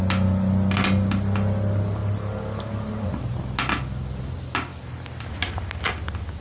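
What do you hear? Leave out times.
Wood fire crackling inside a popcorn-tin wood stove: irregular sharp pops and snaps.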